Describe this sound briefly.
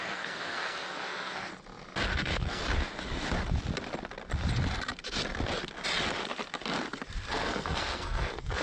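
Skis scraping and hissing over packed, tracked-out snow on a steep descent.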